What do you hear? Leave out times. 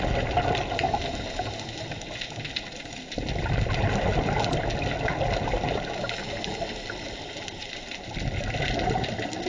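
Scuba regulator exhaust bubbles heard underwater.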